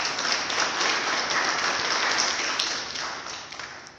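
Audience applauding: many hands clapping at once, fading away over the last second or so.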